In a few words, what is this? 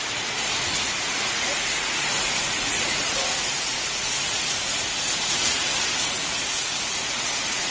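rain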